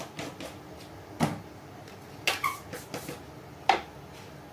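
Kitchen handling noises between spice additions: about five short, sharp clicks and knocks as a spoon and spice containers are handled around a stainless steel mixing bowl.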